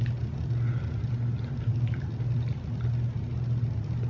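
Steady low hum of room background noise, with a few faint soft clicks of someone chewing a bite of fruit.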